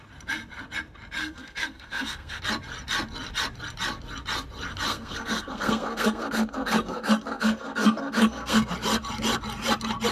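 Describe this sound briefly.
A coarse steel wood rasp shaping a Siamese rosewood axe-handle blank, with a quick, steady run of back-and-forth scraping strokes.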